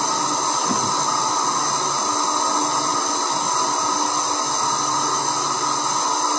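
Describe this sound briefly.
Steady hiss of compressed air flowing at about 5 psi into a collapsed 300-gallon metal holding tank to reinflate it.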